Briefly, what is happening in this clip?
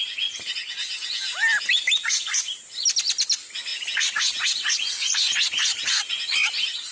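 A dense, noisy chorus of many small songbirds chirping and calling over one another, with a couple of louder sweeping whistles standing out. It is a bird-trapping lure call, a 'ribut' (commotion) mix made to draw nearby birds in.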